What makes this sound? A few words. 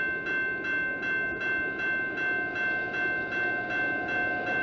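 crossing bell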